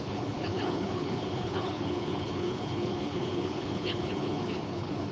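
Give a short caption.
Siemens/Matra VAL 208 rubber-tyred metro braking into a station.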